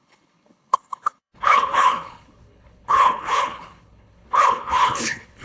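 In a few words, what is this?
dog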